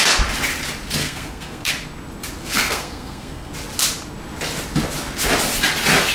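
Backing liner being peeled off a self-adhesive edge strip and the strip handled and pressed onto a plywood subfloor: several short, sharp tearing and rustling noises about a second apart, with a quick cluster of them near the end.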